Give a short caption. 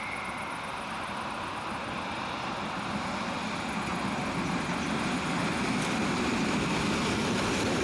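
Rhaetian Railway freight train approaching round a curve and rolling past.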